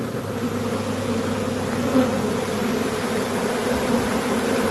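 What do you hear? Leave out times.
Honeybee swarm buzzing, a steady, slightly wavering hum of many bees in the air and on the ground; the swarm is queenless and searching for its queen.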